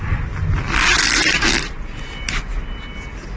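Cloth rustling and rubbing as a hand handles a stitched fabric sample, loudest from about a half to one and a half seconds in, followed by a single short click.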